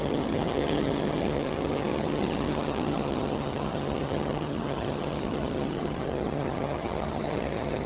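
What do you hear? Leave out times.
Ocean surf washing against the rocks of a jetty, a steady wash of water noise with wind buffeting the microphone.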